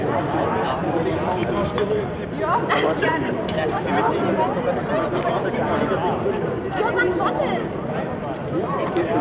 Domplatz, Salzburg, Österreich - Raumton Domplatz
Etwas Näher. Die Besucher der Messe verabschieden sich vor der Kirche.
Salzburg, Austria, April 2007